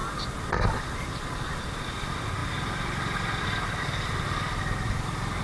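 Motorcycle engine running with road noise while riding at low speed, heard from a camera mounted on the bike. One sharp knock comes about half a second in.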